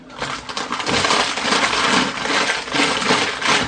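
Crinkly wrapper of a stroopwafel packet being handled, a dense crackling rustle that starts about half a second in and keeps going almost to the end.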